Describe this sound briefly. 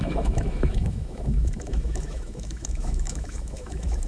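Wind rumbling on the microphone, with water slapping against a pedal kayak's hull and scattered small knocks.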